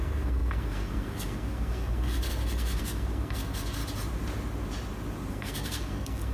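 Soft pastel stick scratching across paper in several short runs of strokes, over a low steady hum.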